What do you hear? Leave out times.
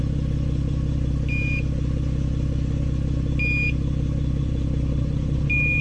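Car engine idling steadily at the exhaust while a TOPTES CT-580 portable carbon monoxide detector sounds its alarm.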